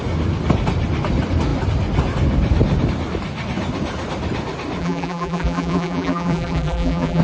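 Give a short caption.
Small narrow-gauge steam train heard from one of its open-sided passenger carriages.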